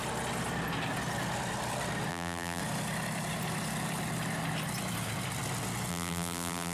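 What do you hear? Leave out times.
T-34 tank's V12 diesel engine running as the tank drives, its note shifting up and down, with the clatter of its steel tracks.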